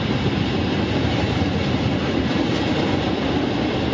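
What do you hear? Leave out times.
A freight train of tank cars rolling steadily past at speed. Its steel wheels clatter over the rail joints in a continuous run of clicks.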